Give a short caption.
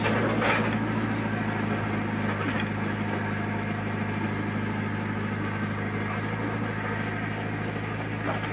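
Backhoe loader's diesel engine running steadily at a constant pitch as the hydraulic arm works the bucket in the pit, with a couple of brief knocks from the bucket and soil.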